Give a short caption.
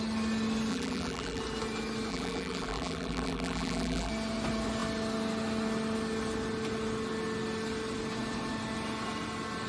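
Hydraulic scrap metal baler's power unit running steadily: a constant machine hum with a held low tone.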